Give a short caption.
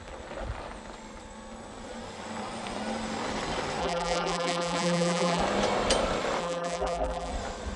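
Solectrac electric compact tractor with front loader driving across a gravel lot. Its electric drive runs quietly.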